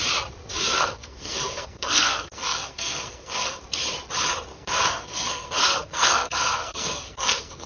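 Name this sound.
pen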